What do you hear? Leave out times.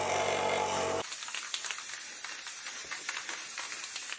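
Metal lathe parts clinking and knocking against each other and splashing as they are scrubbed and rinsed in a plastic tub of water.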